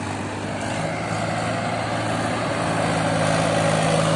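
Mahindra 265 DI tractor's three-cylinder diesel engine running steadily under load as it pulls a heavily loaded trolley of rice, growing louder as it comes close.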